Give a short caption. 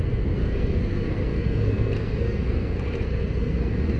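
Steady city street traffic: cars and motorcycles running close by, over a dense low rumble heard from a moving scooter.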